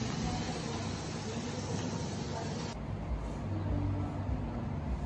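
Pork slices sizzling on a cast-iron grill pan over a portable gas stove, an even hiss. About three seconds in the hiss stops abruptly and gives way to a low steady hum.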